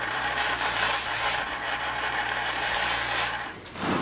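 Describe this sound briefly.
Powertec bench buffer running with a steady motor hum while a small part is held against its buffing wheel, the rubbing hiss swelling and easing with the pressure.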